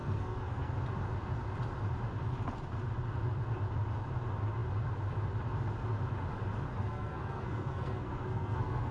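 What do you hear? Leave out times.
Steady wind noise on the microphone and rolling noise of a bicycle ride, with road traffic around it.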